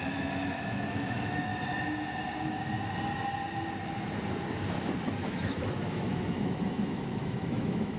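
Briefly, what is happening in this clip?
Southeastern Class 395 Javelin electric train accelerating along the platform: an electric traction motor whine rising in pitch over a rail and wheel rumble.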